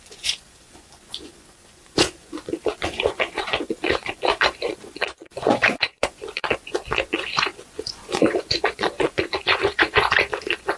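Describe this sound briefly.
Close-miked chewing of grilled lamb skewer meat.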